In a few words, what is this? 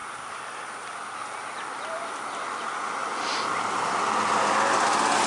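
vehicle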